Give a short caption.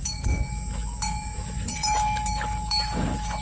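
Cattle grazing close by: grass tearing and chewing in sharp clicks and soft thumps. A bell clinks on and off in short ringing spells as the cows move their heads.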